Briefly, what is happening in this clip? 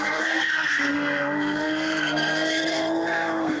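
A car sliding on concrete under heavy wheelspin, its tyres squealing, while the engine is revved hard.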